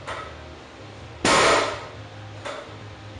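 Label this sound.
barbell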